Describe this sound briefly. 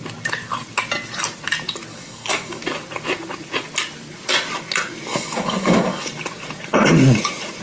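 Close-miked chewing of food, with frequent wet mouth clicks and small crunches.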